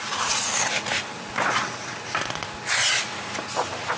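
Brochure pages being handled and turned: soft paper rustles with a few sharp ticks.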